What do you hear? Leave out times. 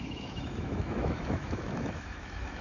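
Heavy diesel vehicles driving past on a road: a large box truck first.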